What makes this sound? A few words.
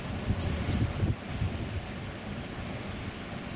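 wind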